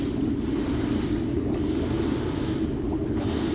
沙港遊樂碼頭, Huxi Township - In the dock
In the dock, Waves and tides, Construction noise
Zoom H2n MS+XY
Penghu County, Taiwan, 22 October 2014